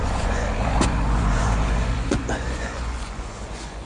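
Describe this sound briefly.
Forestry machinery driving past: a low, steady engine rumble that slowly fades away. A few sharp clicks sound over it.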